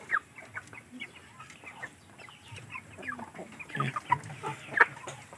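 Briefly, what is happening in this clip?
Aseel-type chickens clucking quietly, a scatter of short separate clucks and calls with a few small clicks between them.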